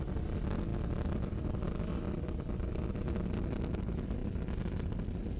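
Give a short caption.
Falcon 9 rocket's nine Merlin 1D first-stage engines climbing away after liftoff: a continuous deep rumble.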